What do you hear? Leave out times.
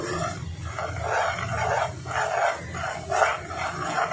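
Spatula scraping and stirring frying onion-and-spice masala around a pot, in repeated strokes.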